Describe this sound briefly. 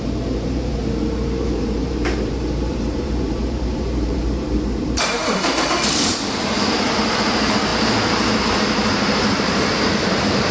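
International A26 12.4-litre inline-six diesel engine running on a test stand.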